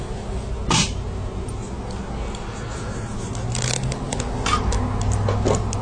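One sharp, loud knock a little over half a second in, then a scatter of light clicks and taps, all over a low steady hum.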